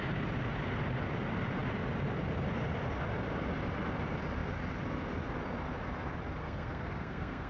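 Jet engine roar of an Airbus A330-200 airliner climbing away after takeoff: its twin Rolls-Royce Trent 700 turbofans at climb thrust give a steady, deep rumble that fades slowly as the aircraft recedes.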